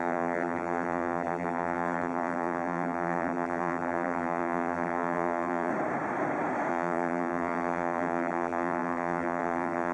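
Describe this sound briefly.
E5 series Shinkansen running at speed, heard from inside the car: a steady, loud rushing rumble of wheels on rail and air noise.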